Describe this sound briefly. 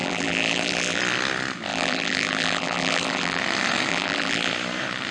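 Several motocross bikes' engines revving as they race past, their pitch climbing and dropping through the gears.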